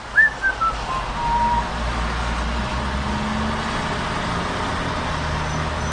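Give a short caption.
A steady vehicle-like rumble and hiss.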